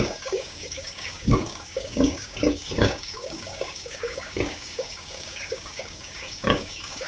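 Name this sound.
pig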